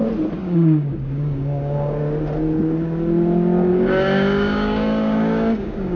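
Car engine being revved while standing: the revs fall back about a second in, climb slowly, are held up for a couple of seconds, then drop back toward idle near the end.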